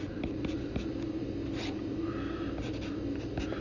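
Stylus writing on a tablet: quiet scratches and small ticks from the pen strokes, over a faint steady hum.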